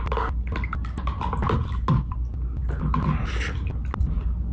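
Glue-and-borax slime being stirred fast with a spoon in a plastic bowl: irregular wet clicks and scrapes as the mixture thickens and comes together.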